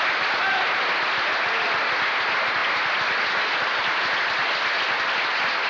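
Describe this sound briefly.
Audience applause.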